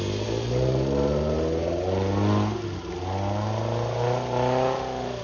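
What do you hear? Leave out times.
Engine of a lifted 4x4 off-roader revving up and down as it claws forward out of a deep mud rut.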